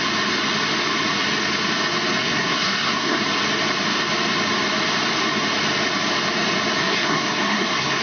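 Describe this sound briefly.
Edge EDXPRO6W-E9 car-audio midrange speaker playing a steady noise test signal, an even full-range hiss.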